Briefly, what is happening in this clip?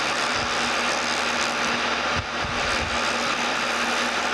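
Rivett lathe running steadily, spinning a bare 8-inch Cushman chuck body, with a Scotch-Brite abrasive pad held against the turning steel to polish it: a steady rasping hiss over the lathe's low hum.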